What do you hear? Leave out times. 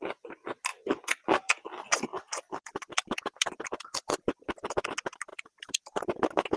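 Close-miked chewing of raw cucumber slices.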